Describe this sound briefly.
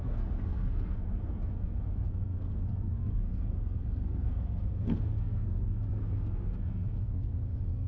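1957 Ford Thunderbird's V8 engine running with the car under way, a steady low drone with road noise and a few faint ticks.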